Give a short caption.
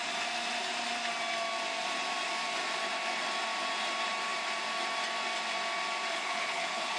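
Electric food processor whizzing at speed, blending chopped onion, ginger, garlic and a chili into a paste: a loud, steady motor whine.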